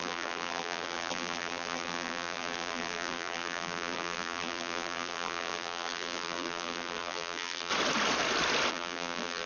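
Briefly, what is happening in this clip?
Steady rush of flowing stream water.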